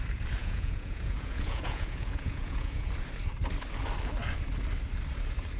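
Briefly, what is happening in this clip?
Wind buffeting the mountain bike's action-camera microphone as a heavy rumble, over the rush of 29er tyres rolling fast on dry dirt. A few brief knocks and rattles come from the bike over trail bumps.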